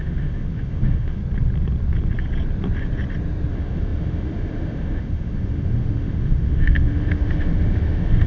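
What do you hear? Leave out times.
Renault Mégane RS 275's turbocharged 2.0-litre four-cylinder engine running under load from inside the cabin, over heavy road and tyre rumble.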